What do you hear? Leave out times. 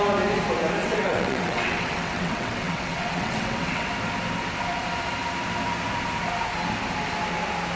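Snooker balls clicking as shots are played.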